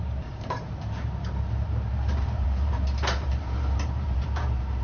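Steady low machine hum of kitchen equipment, with scattered light clinks and knocks of dishes and cookware, the strongest a short scrape about three seconds in.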